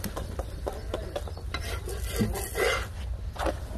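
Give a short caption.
Metal spatula clicking and scraping against an iron tawa as an oiled chapati cooks, with a light sizzle.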